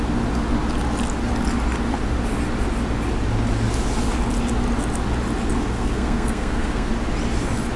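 A person chewing a mouthful of cooked baby octopus: faint mouth sounds and small scattered clicks over a steady low hum.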